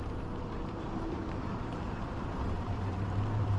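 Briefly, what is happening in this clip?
Wind rumbling on the microphone of an e-bike riding along a wet paved path, with tyre noise from the wet surface.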